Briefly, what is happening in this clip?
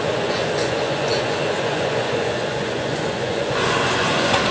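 Restaurant high-flame gas wok burner running steadily under a wok while vegetables and seafood are stir-fried in it, sizzling.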